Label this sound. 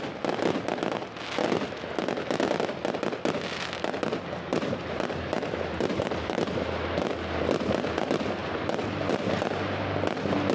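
fireworks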